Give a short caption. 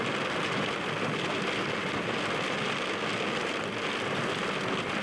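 Heavy rain pouring steadily in a thunderstorm, a dense even hiss.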